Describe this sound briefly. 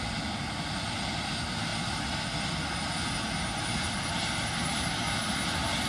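Eurocopter EC135 police helicopter starting up on the ground. Its turbine engines whine at a pitch that climbs steadily, and the main rotor spins up, the whole sound growing gradually louder.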